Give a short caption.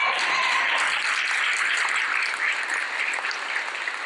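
Audience applauding in a large hall.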